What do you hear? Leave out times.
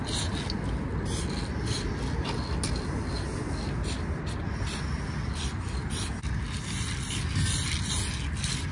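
Aerosol spray paint can hissing in many short, irregular bursts as paint is sprayed onto a wall, over a steady low rumble.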